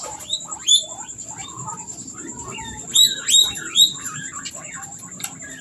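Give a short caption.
Guinea pigs squeaking in a wire cage.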